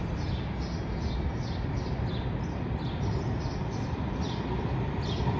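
A small bird chirping over and over, two to three short falling chirps a second, above a steady low city-street rumble.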